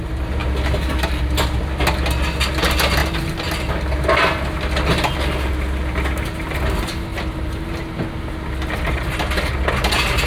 11.10.2008 11:00
planierraupe zerkleinert steine zwischen den gleisen
construction set, caterpillar crunching flagging between tracks.
Berlin, 11 October 2008, 11:00